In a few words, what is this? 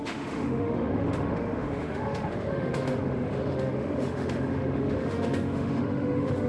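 bus engine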